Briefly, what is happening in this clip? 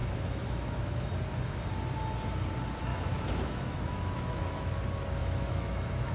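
Steady low rumble of city traffic, with faint drawn-out higher tones now and then.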